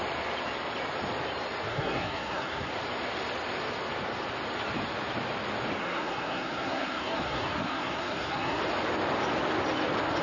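Jet engines of a KC-135 tanker passing overhead, heard from the ground as a steady rushing noise that swells louder over the last few seconds as the aircraft comes closer.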